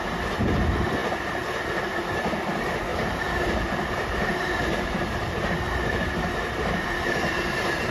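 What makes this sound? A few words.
freight train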